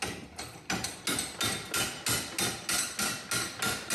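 Bench vise handle being spun to close the jaws, the sliding handle bar clanking against its end stops about three times a second, each clank with a short metallic ring.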